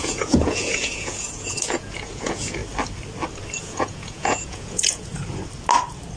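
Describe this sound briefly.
Close-up crunching and chewing of sawn white chalk, bitten off a block: a run of crisp crunches one after another.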